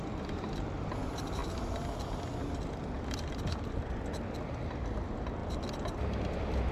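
Steady low vehicle rumble, growing a little louder near the end, with light clicks and taps scattered through it.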